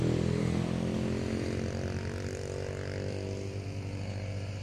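A motor vehicle's engine running steadily and slowly fading away.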